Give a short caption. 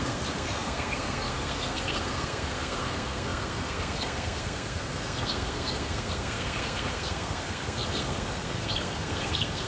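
Outdoor rural ambience: scattered short, high bird chirps over a steady low background hum.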